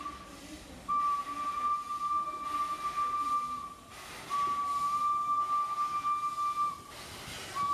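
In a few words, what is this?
steam whistle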